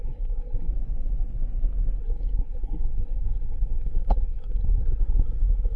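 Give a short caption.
2006 GMC truck's gasoline V8 idling with the spark cut to cylinder 8 by a scan tool's cylinder balance test, so it runs rough: a low, uneven rumble.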